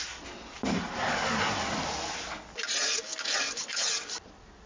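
A wooden board knocks down onto contact-cemented wood veneer about a second in and is rubbed hard across it with a scraping sound, then a few sharp knocks and scuffs as it is shifted. The rubbing presses the veneer down so the contact cement on both surfaces bonds.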